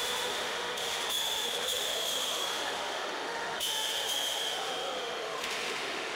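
Pelota ball striking the frontón wall and floor several times, each hit sharp and echoing in the hall, over a constant loud hiss from an overloaded recording.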